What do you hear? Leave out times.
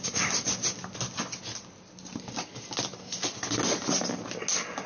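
Kitchen scissors cutting packing tape along the edge of a corrugated cardboard box: a run of scraping and rustling.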